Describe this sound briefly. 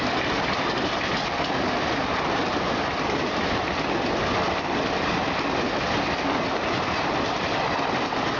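WAP-4 electric locomotive's horn sounding in two long blasts.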